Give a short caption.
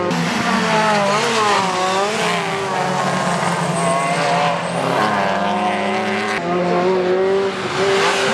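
Race car engines at hard throttle on a circuit, climbing in pitch through the revs and dropping at each gear change and lift for the corners, one car after another.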